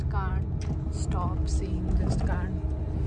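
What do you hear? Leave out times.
Steady low rumble and droning hum of a moving vehicle, heard from inside the passenger cabin, with the hum's pitch shifting slowly as the vehicle travels.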